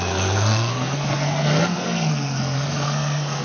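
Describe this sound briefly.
Off-road 4x4 engines on oversized mud tyres working through deep mud, running hard and revving up and down, with mud and water churning.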